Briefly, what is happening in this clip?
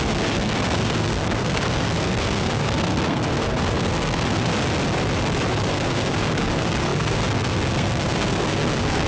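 Motorcycle riding at a steady cruising speed: constant wind rush on the microphone mixed with the bike's engine and road noise. The sound is loud and unchanging, heaviest in the low end.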